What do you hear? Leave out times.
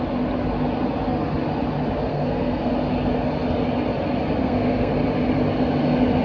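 Class 91 electric locomotive running into the platform, a steady electric hum growing louder as it approaches.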